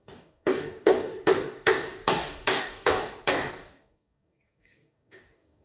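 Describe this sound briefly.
A small mallet striking the cylinder head of a Dodge 5.9 Magnum V8, trying to break the stuck head loose from the block after its bolts are out. There is one light tap.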